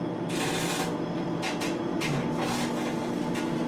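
Microwave oven running with a steady hum. Several short bursts of noise break in, the longest about half a second in, then a cluster of shorter ones around two seconds in. They fit arcing from the metal parts of a floppy disk drive being cooked inside.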